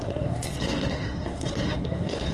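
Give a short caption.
Close-up mouth sounds of a person chewing buttered popcorn.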